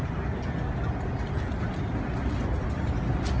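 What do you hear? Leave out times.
A steady low rumble of outdoor background noise holds at an even level throughout.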